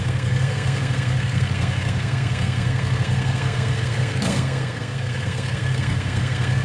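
Predator 670cc V-twin engine idling steadily after a warm start, with no surging, fed by an electric fuel pump through a filter with a return line to the tank. A single brief click about four seconds in.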